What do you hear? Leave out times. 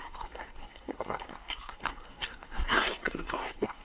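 Close-miked biting and chewing of braised beef knee bone (牛窝骨): wet chewing with crunches of the tendon and cartilage and irregular sharp bites, sped up to double speed.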